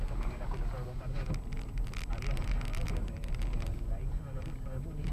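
A car's engine and road noise, a steady low rumble heard from inside the cabin as the car rolls slowly, with a run of light clicks and crackles about one and a half to two and a half seconds in.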